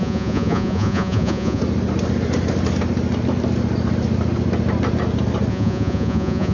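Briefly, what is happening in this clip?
Engine of a ride-on miniature train running at a steady pace, with scattered clicks and clatter from the wheels on the track.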